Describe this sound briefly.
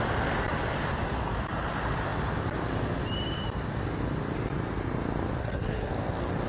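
Motorcycles idling in a tight pack stopped at a red light, with steady city traffic noise around them.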